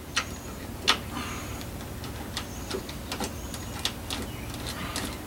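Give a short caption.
Clicks and knocks of hard plastic and metal parts inside a 2016 Toyota Camry's door, its trim panel off, as the door handle mechanism is handled and fitted.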